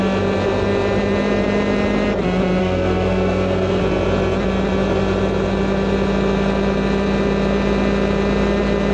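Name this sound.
kart engine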